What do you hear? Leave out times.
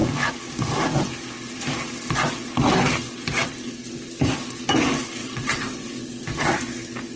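A spatula stirring and scraping chicken strips through a thick, sizzling lemon sauce in a nonstick frying pan, with irregular scrapes and knocks against the pan over a steady sizzle. The chicken is being turned to coat it fully in the reduced sauce.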